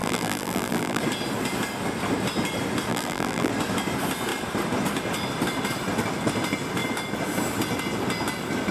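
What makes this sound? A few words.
freight train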